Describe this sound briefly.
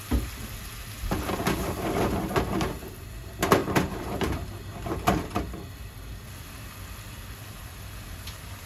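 Onion-and-garlic sauce sizzling steadily in a frying pan.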